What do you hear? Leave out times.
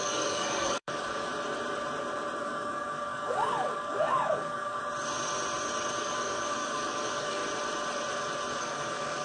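Homemade CNC lathe turning an aluminium ball: a steady machine hum as the spindle runs and the tool cuts.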